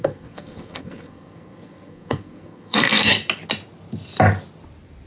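Cake server and knife tapping and scraping against a cardboard cake board and ceramic plates as slices of cream cake are lifted out and plated: a few light clicks, a louder scraping clatter about two and a half seconds in, and a single sharp knock soon after.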